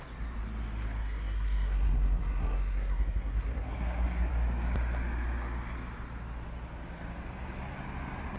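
Vehicles driving past close by, a van and then a car, their engine and tyre noise swelling over the first couple of seconds and then slowly easing off.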